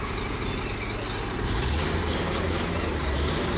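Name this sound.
truck engine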